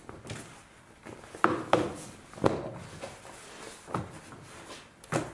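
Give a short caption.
A cotton T-shirt being handled and slid off a heat press platen.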